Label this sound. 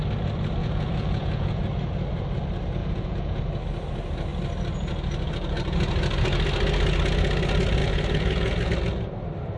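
diesel locomotive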